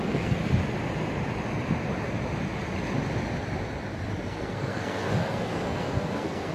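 Small sea waves washing and breaking against a low rocky shore, a steady rush of surf, with wind on the microphone.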